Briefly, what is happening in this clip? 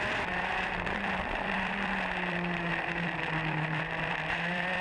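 Modena KZ 125 two-stroke single-cylinder kart engine at racing speed, its note rising and falling steadily over and over as the driver accelerates and lifts.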